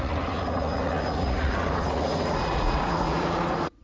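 Bell 206B-3 JetRanger helicopter in flight, its engine and rotor running steadily. The sound cuts off abruptly just before the end.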